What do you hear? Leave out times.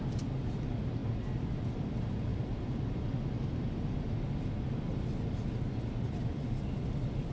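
Steady cabin noise of an Airbus A350-900 in flight: a constant low drone from its Rolls-Royce Trent XWB engines and the rush of air past the fuselage, unchanging throughout.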